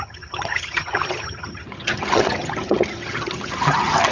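Paddle strokes in shallow marsh water from a small wooden boat: irregular splashes and light knocks, with one sharper knock about three seconds in and a more steady rush of water near the end.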